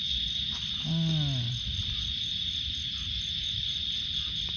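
Crickets chirping: one steady high trill, with an even pulsing chirp above it. About a second in, a man's voice gives a short low falling hum.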